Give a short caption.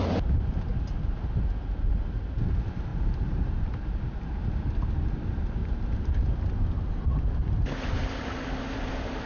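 Mercedes-Maybach G 650 Landaulet's twin-turbo V12 running off-road, in a string of edited shots.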